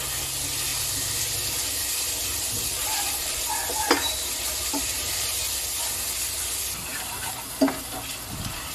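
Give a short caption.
Ground meat sizzling in a frying pan.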